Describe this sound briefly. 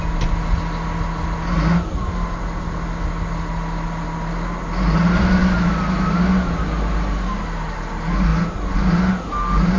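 Cat 966G wheel loader's diesel engine running.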